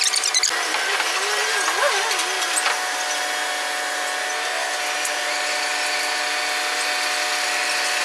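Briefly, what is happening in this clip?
Steady machinery hum from construction-site equipment.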